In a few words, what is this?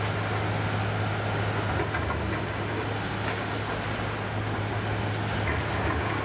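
excavator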